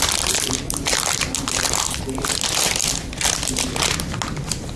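Irregular crinkling and rustling of foil packaging being handled, busiest in the first three seconds and thinning toward the end, as a bar of white chocolate is unwrapped.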